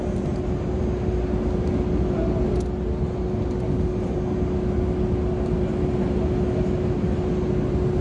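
Steady hum of running machinery holding one constant tone, with a few faint ticks about two and a half seconds in.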